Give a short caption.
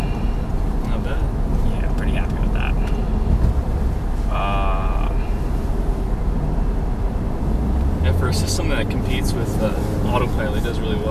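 Steady road, tyre and engine noise inside a Toyota car's cabin at highway speed.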